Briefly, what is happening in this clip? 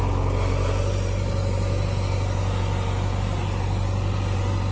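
JCB 3DX backhoe loader's diesel engine running under load, its note rising and falling as the machine lifts, drives and tips its front bucket.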